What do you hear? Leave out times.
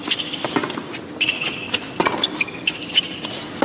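A long tennis rally on a hard court.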